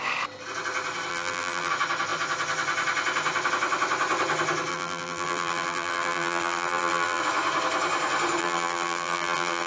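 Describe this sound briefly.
Gouge cutting a spinning leylandii (conifer) bowl blank on a wood lathe, a steady rasping cut over the running lathe.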